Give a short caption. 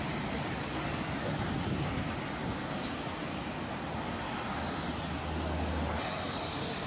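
Road traffic passing on a rain-wet road.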